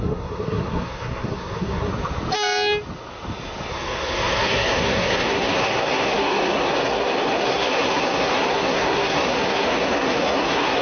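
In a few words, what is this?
freight train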